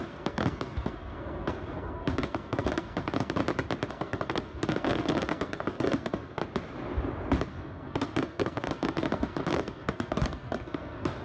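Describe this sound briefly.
Fireworks display.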